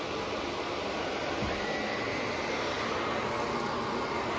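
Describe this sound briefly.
Shark Navigator Anti-Allergen upright vacuum cleaner running steadily with a faint high whine as it is pushed over carpet.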